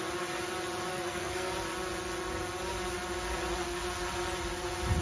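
Camera drone hovering overhead, a steady buzzing whine from its propellers.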